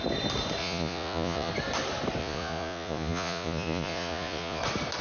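Badminton rally: sharp racket-on-shuttlecock hits, four or five of them, about a second and a half apart, over steady background noise.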